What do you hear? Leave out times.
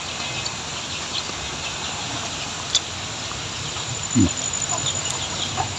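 Chickens clucking faintly in the background.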